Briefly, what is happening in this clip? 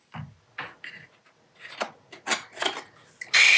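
Workbench handling noises of tools and parts: irregular clicks, taps and rustling.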